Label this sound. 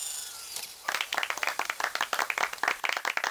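RC helicopter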